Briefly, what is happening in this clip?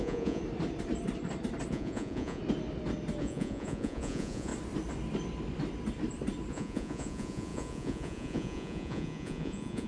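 New York City Subway R142A train rolling along the elevated track, its wheels clicking over the rail joints with a steady low rumble.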